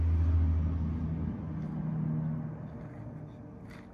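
A low rumble with a steady low hum in it, loudest in the first second and fading away over the next few seconds.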